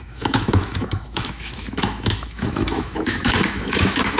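Scissors clicking and snipping at a small plastic packaging bag, with the plastic being handled. It makes a run of sharp, irregular clicks that come faster in the second half.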